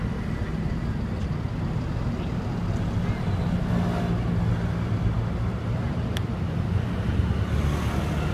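Steady city street traffic: the low rumble of car, bus and scooter engines running on the road, with a single sharp click about six seconds in.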